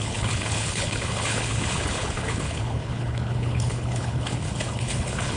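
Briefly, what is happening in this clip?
Steady low wind rumble on the microphone over the hiss of light rain, with faint scattered splashes of small children's feet wading through a shallow street puddle.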